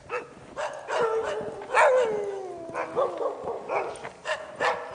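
Many huskies barking and yipping over one another, with one long call falling in pitch about two seconds in.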